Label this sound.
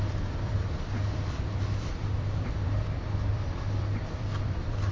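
machine hum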